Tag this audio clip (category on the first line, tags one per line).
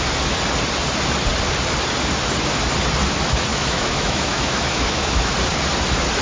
Soundscapes > Nature
nature
raining